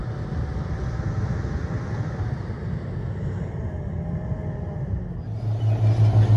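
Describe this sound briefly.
Diesel engines of crawler bulldozers running as the machines work the dirt.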